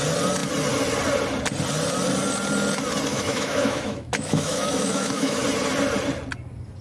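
Car starter motor spinning freely on a bench, switched through the ignition key: a loud whirring that breaks off with a click about four seconds in, then runs again for about two seconds before stopping.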